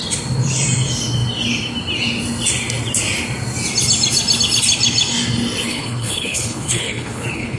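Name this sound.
bird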